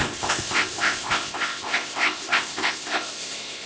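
Algae being scraped off an aquarium algae scrubber's screen in a sink: short scraping strokes, about three a second, over running tap water. The strokes die away shortly before the end.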